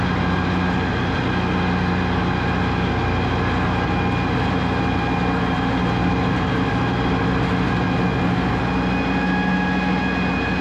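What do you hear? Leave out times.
Diesel tractor engine running steadily at one constant speed, a low, even drone with a faint steady whine above it.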